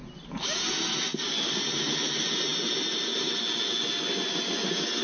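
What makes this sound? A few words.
drill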